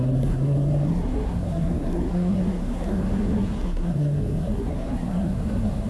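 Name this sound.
car engine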